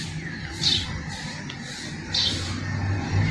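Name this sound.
birds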